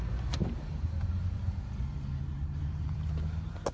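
A low steady rumble with a few light clicks, then a car door shutting with one sharp thud near the end, after which the sound turns duller as from inside the closed cabin.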